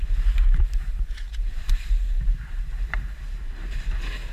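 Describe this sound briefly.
Wind rumbling on the microphone during a fast descent through powder snow.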